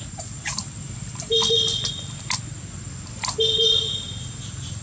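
Scattered sharp clicks and cracks from small food items being handled and opened by hand, with two short calls, each about half a second long, about one and a half seconds in and again about three and a half seconds in.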